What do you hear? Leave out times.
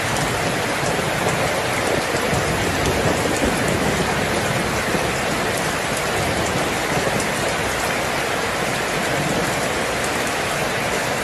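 Heavy rain falling steadily in a thunderstorm.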